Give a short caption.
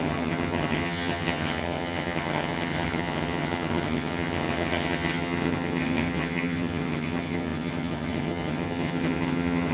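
Passenger train running at speed: a steady rumble and rattle of carriage wheels on the rails with a clickety-clack over the rail joints, and wind rushing past an open carriage doorway.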